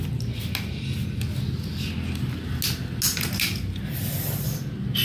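Soft handling noises from paintbrushes being slid out of the elastic loops of their case and turned in the hand: a few light clicks and rustles, the sharpest about halfway through, over a low steady hum.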